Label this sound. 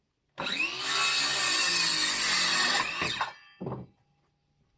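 circular saw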